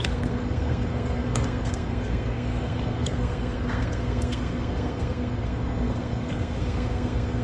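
Someone eating noodle soup: slurping and chewing noodles, with scattered light clicks of wooden chopsticks and a plastic spoon against a paper bowl, over a steady low hum.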